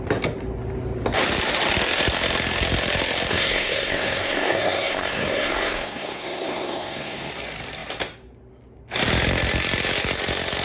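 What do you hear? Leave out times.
Power tool driving the threaded rod of a strut spring compressor, running in three bursts with a rapid hammering rattle.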